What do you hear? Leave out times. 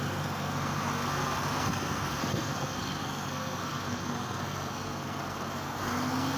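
Diesel engines of an asphalt paver and a dump truck running steadily at close range while the truck feeds the paver.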